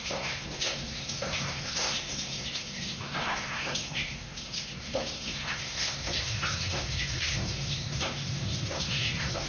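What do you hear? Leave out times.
Water splashing and trickling, full of small drips and splashes.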